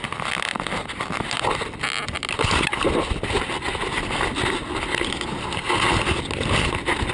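Handling noise: fabric rustling against the camera, with scattered sharp clicks and knocks as it is moved about against clothing and backpack straps.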